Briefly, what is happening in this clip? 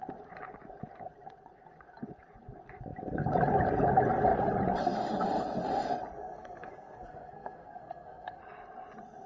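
Scuba diver breathing through a regulator, recorded underwater.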